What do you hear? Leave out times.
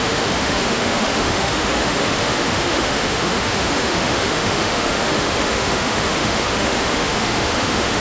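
Low, wide waterfall pouring over rock ledges into a rocky creek: a steady, even rush of falling and churning water.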